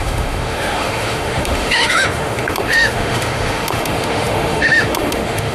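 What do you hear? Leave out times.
Birds calling.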